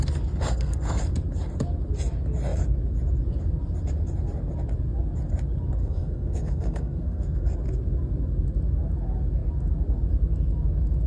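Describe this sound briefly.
Pencil scratching on paper in quick sketching strokes.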